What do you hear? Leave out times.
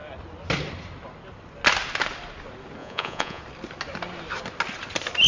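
Hockey sticks clacking and hitting a ball on a concrete rink in scattered sharp knocks.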